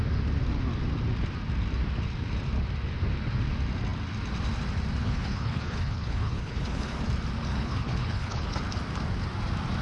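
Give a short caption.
Motorcycle riding through city traffic, heard from the bike: a steady low rumble of engine and road noise.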